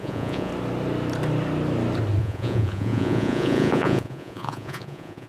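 A motor vehicle engine running with a steady low hum that grows slightly louder, then falls away suddenly about four seconds in, just after a sharp click.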